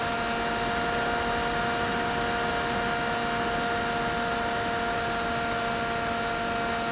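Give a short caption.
Electric motor and propeller of a Typhoon 430 mini flying wing whining steadily in flight, with a rush of wind over the onboard camera.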